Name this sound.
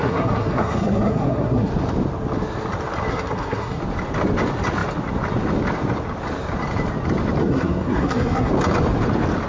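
train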